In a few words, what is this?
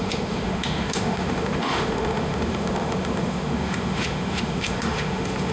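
screwdriver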